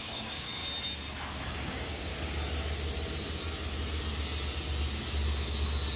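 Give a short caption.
Welding arc crackling steadily along the seams of a steel bumper.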